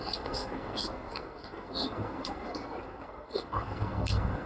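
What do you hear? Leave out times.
Close-up chewing and lip-smacking of a person eating rice and pork by hand, a scatter of short wet clicks.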